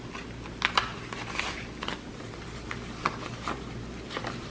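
Paper banknotes and the plastic pouch pages of a cash binder being handled: quiet rustles and scattered light clicks, with a longer rustle about one and a half seconds in.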